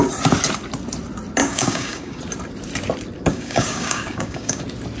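Razor clam ceviche being tossed in a bowl: a handful of light, irregular clicks of utensils against the bowl with soft wet squishing of the dressed clams and herbs.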